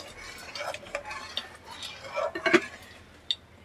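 Metal spoon stirring thin jaggery-and-tamarind syrup in a metal kadhai, scraping and clinking against the pan with soft liquid swishes. One sharper knock comes near the three-quarter mark.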